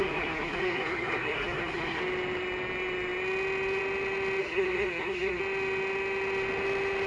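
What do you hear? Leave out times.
Electric motor and pusher propeller of an XUAV Skysurfer foam plane in flight, heard through its onboard camera's microphone: a steady, loud whine over rushing wind.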